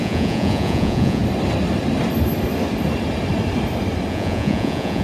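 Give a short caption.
Container wagons of a long intermodal freight train rolling past with a steady rolling rumble of wheels on rail.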